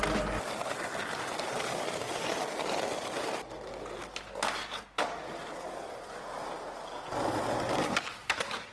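Skateboard wheels rolling on concrete, with sharp clacks of the board hitting the ground: one about half a second in, two about four and a half seconds in, and a quick run of them near the end.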